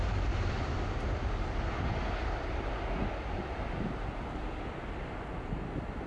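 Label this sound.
jet airliner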